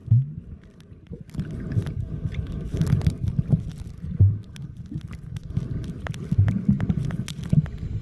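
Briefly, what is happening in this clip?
Underwater sound picked up by a camera held below the sea surface: muffled, irregular sloshing and thumps of moving water, with scattered sharp clicks and crackles.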